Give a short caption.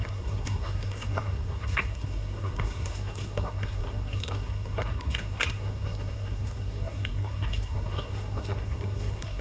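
Fingers squeezing and mixing boiled rice with salt on a steel plate: soft squishes and small ticks of fingers and grains against the metal.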